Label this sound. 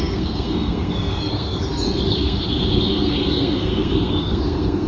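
birds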